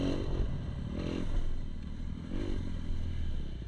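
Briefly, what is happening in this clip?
2019 Kawasaki KX250's single-cylinder four-stroke engine, heard from on the bike, revving up and dropping back again and again as it is ridden hard over a motocross track, with clattering knocks from the bike over the bumps.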